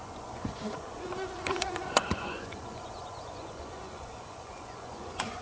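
Mosquitoes buzzing, a thin wavering whine, with a sharp click about two seconds in and another near the end.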